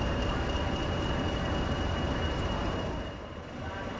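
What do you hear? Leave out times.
English Electric Class 20 diesel locomotive's eight-cylinder 8SVT engine idling while the loco stands at a platform: a steady, loud low rumble with a constant high whine over it.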